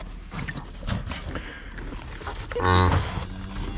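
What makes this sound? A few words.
cow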